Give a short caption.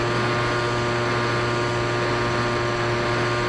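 Steady electrical hum with a stack of higher whining tones above it, holding one pitch the whole time.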